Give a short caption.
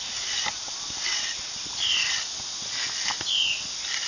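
Outdoor ambience: a steady high-pitched insect drone.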